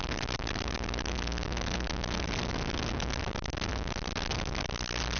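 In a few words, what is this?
noise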